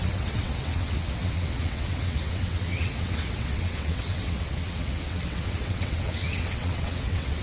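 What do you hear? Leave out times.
Steady, high-pitched insect chorus.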